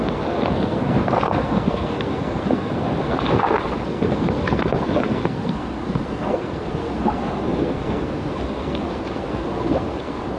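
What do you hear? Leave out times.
Water sloshing and lapping close to the microphone, with a handful of short, sharper splashes scattered through it.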